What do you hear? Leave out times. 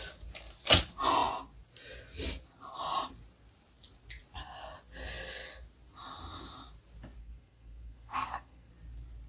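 A woman's sharp, hissing breaths in and out through an open mouth, short and repeated, from the burn of hot chilli sambal.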